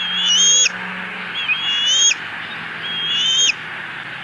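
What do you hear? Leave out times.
Bald eagle calling.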